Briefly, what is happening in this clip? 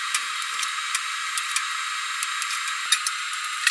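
Light clicks, taps and brief rustles of hands and plastic bar clamps working a rubber tire onto a bandsaw wheel, over a steady hiss.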